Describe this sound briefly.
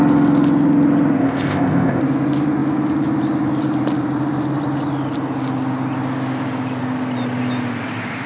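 A motor vehicle's engine running close by.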